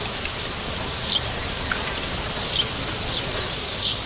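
Steady, hiss-like background ambience, with a few faint, short, high chirps scattered through it.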